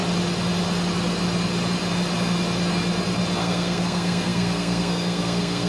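A steady low hum over a faint even hiss: room noise, with no distinct event.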